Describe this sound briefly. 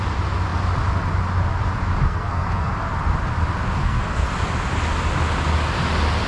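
Surf washing on a beach with steady wind noise.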